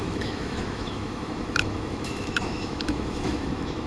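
A few short sharp plastic clicks as the cracked plastic cover of a satellite dish LNB is pulled off, over a steady low background rumble.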